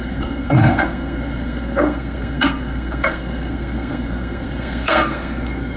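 Tongs clicking and tapping against a wooden cutting board and a grill pan as raw pork belly slices are picked up and laid down to cook: about seven short, sharp clacks, the loudest about four and a half seconds in.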